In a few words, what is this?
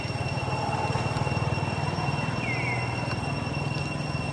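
insects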